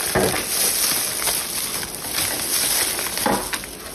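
Crinkling of a turkey's plastic wrapping and a foil roasting pan, with a few sharp clicks as kitchen scissors cut through the mesh net. The loudest click comes about three and a half seconds in.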